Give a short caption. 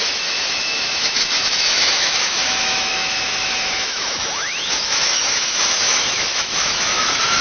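Kingtech K80E kerosene-fuelled model jet turbine running: a steady rushing hiss with a high whine.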